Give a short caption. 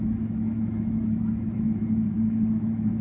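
Cabin noise inside a Boeing 777-300ER while it taxis, its GE90-115B engines running at idle: a steady low drone with a constant hum and no change in pitch.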